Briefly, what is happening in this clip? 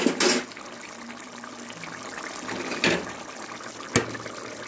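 Steel cooking pots and a serving spoon knocking and scraping, with water pouring and splashing as parboiled rice in its starchy cooking water is moved into the biryani pot.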